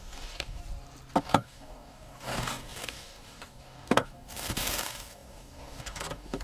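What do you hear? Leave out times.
Wooden screed board with an aluminium level on it scraped across a damp sand bed in several strokes, with a few sharp knocks of the board and level in between.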